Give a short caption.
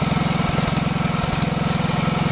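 Old Allis-Chalmers tractor engine powering a homemade hydraulic log splitter, running steadily.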